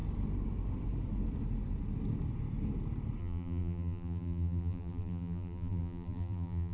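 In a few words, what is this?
motorcycle engine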